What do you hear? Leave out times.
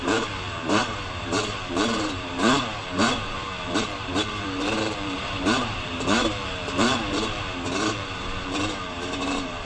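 2001 Suzuki RM250's single-cylinder two-stroke engine revving up and down over and over as the throttle is worked on a rough trail, with frequent knocks and clatter from the bike over the bumps.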